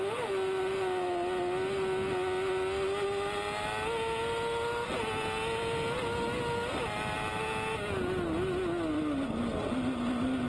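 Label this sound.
kart engine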